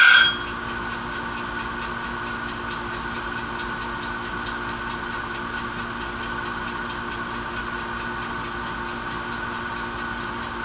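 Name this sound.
ringing tone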